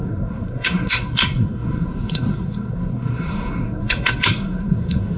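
Magnetic bean slider fidget toy from Every Day Coffee EDC clicking as its two halves are slid across each other and snap into place: two quick runs of three sharp clicks, a few seconds apart.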